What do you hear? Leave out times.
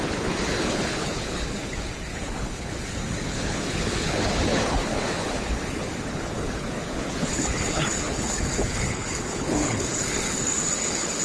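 Ocean surf breaking and washing up the shore in a steady rush, with wind rumbling on the microphone.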